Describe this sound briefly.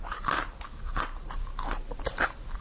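Close-miked crunching and chewing of small blue-and-white flower-shaped candy pieces: a continuous run of crisp crunches and bites at an uneven pace.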